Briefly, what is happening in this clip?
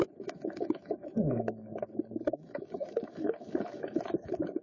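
Muffled underwater sound picked up by a snorkeler's phone: a steady low water rush with many irregular sharp clicks and crackles.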